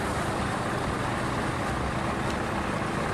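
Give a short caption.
Diesel engine of a bonneted truck tractor unit running steadily at low revs as the truck drives slowly past.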